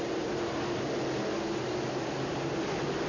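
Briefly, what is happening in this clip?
A pack of dirt late model race cars running laps on a dirt oval. Their engines make a steady drone that swells and fades slowly as the cars circle.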